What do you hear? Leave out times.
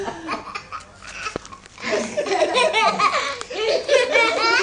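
Children and adults laughing.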